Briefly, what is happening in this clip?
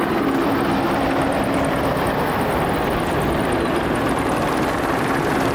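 Steady aircraft engine noise, continuous and loud.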